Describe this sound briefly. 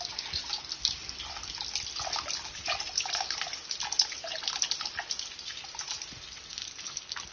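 A thin stream of melted wax poured into a tub of cold water, pattering and dribbling with many small ticks as it hits the surface and sets into flakes.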